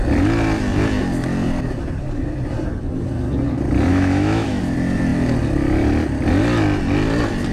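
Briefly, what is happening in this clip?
Motorcycle engine running over rough ground, its pitch rising and falling as the throttle is worked.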